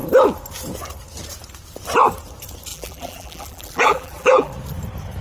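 A dog barking: five short barks, two near the start, one in the middle and two more about three and a half seconds in.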